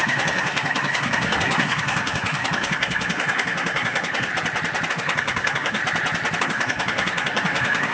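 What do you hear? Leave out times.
McCormick-Deering 10-inch Type D feed grinder grinding shelled corn into coarse meal, driven by flat belt from a 5x6 English Iron Works steam engine turning at about 350 RPM; a steady, dense mechanical running.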